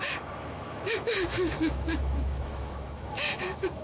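A woman crying: sharp gasping breaths and short whimpering sobs in three bouts, with a low rumble underneath in the middle.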